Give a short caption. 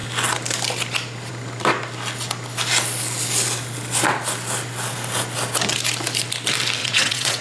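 Blue painter's tape being peeled off a paper journal page in several separate pulls, crackling and crinkling as it comes away, over a steady low hum.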